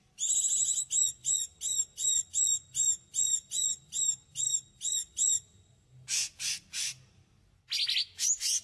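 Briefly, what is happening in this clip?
Blue-winged leafbird (cucak cungkok) singing in harsh, dense bursts of high notes with short pauses between phrases.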